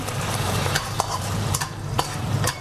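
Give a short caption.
Shallots, ginger and garlic sizzling in oil and soy sauce in a steel wok, with a metal spatula scraping and clicking against the wok as they are stirred.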